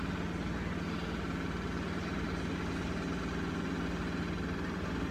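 Washing machine on its spin cycle: a steady, low mechanical hum with one constant tone, the drum spinning hard enough to make the house shake.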